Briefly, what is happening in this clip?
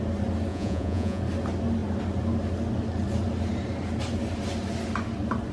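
Steady low machine hum.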